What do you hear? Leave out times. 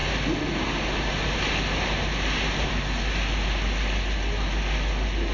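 Fried-snack production line machinery running, a loud, steady mechanical noise without breaks.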